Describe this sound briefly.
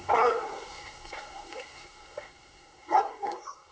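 Siberian huskies barking.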